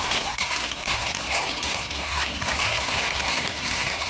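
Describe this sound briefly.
Tefal semi-automatic espresso machine running steadily: a continuous hiss with a rattling buzz that does not let up.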